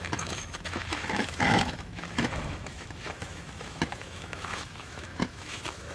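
Gravel crunching and crackling on a dirt road, with scattered sharp clicks and one louder burst about one and a half seconds in.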